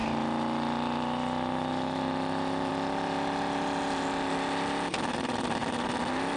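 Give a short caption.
Drag race car engines at full throttle.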